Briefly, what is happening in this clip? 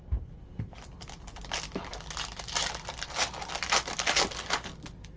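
Foil wrapper of a Donruss basketball card pack being torn open and crinkled.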